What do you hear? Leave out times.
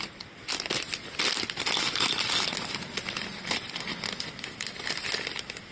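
Thin plastic bag being crinkled in the hand and cut with scissors.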